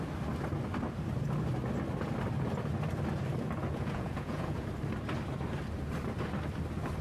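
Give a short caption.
A vehicle's engine running as it drives slowly over a wooden-plank suspension bridge, with a steady clatter of knocks from the deck planks under the tyres.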